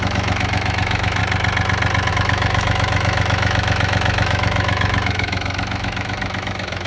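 Yanmar F-180 tractor's three-cylinder diesel engine idling steadily.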